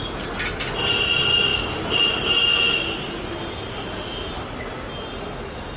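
Potato chops deep-frying in oil in a large iron kadai over a coal fire, against steady street traffic noise. A high metallic squeal with some clatter sounds from about one to three seconds in.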